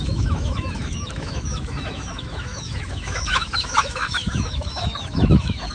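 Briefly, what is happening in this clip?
A flock of free-range native chickens, hens and roosters, clucking and chirping constantly as they feed.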